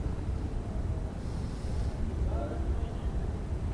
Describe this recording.
Sur les hauteur de Mons (BE) entre Sainte Waudru et le beffro, vers 1h du matin, psté sur un bac public.